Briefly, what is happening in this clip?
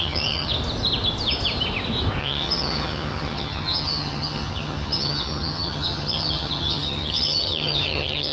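Birds calling.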